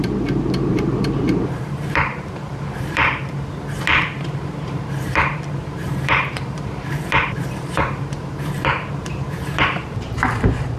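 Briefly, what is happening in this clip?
Chef's knife slicing a Korean zucchini on a wooden cutting board.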